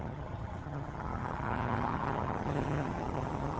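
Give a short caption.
Street traffic: a vehicle passing close by.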